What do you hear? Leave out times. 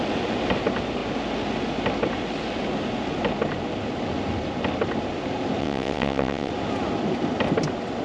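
Campervan driving on wet town streets, heard from inside the cab.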